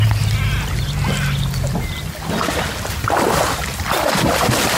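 Horse lying in a muddy pond, stirring and splashing the water in a few uneven bursts in the second half. Before that, a low steady hum.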